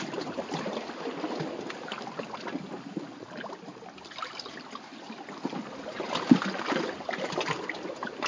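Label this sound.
sea water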